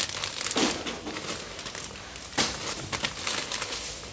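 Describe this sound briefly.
Plastic bags of crisps crinkling and crackling as they are handled and pressed down into a plastic shopping basket, with irregular sharp crackles throughout.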